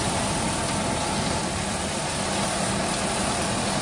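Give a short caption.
Mobile concrete mixer-pump machine running steadily: a loud, even mechanical noise from its electric motor and turning mixing drum.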